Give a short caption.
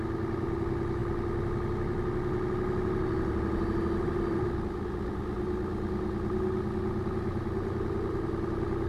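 Engine of a 1996 Mercedes-Benz O405N2 city bus running steadily, a continuous hum whose pitch drifts slightly up and down.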